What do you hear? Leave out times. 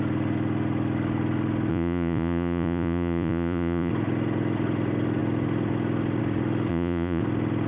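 1965 Harley-Davidson XLCH Sportster's air-cooled Ironhead V-twin running steadily with its exhaust note.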